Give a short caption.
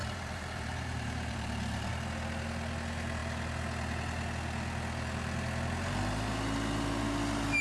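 Case 590 Super M backhoe's four-cylinder turbo diesel engine running at idle, its note shifting a few times.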